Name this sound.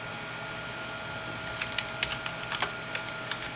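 computer clicks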